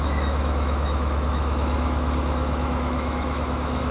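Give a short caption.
Modernised DR1A(M) diesel multiple unit, with an MTU 8V396 diesel engine and a Voith hydraulic transmission, moving slowly at the platform. It gives a steady low drone with a faint whine, a hum that resembles the traction motors of an ER2/ER9 electric train.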